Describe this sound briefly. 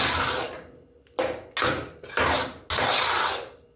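A metal slotted spoon stirring a thick jiló and cassava-flour mash in an aluminium pot.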